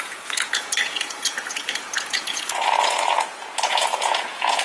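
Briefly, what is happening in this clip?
Hot water poured in a thin stream from a kettle into a paper drip-bag coffee filter set over a glass, splashing and dripping, with light knocks of glassware and dishes on the counter.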